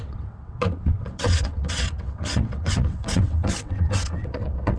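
Ratchet wrench clicking in short, irregular runs as the 8 mm nuts on a fuel pump access plate are tightened down.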